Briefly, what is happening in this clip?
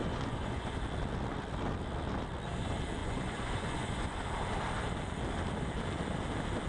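Loud, steady wind buffeting the microphone of a camera on a road bike riding at speed.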